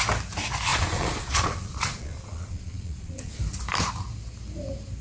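A picture book's paper pages being turned and handled: soft rustling with a few sharp crackles, the loudest about four seconds in.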